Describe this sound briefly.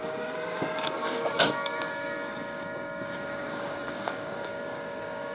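A steady electrical hum of several held tones.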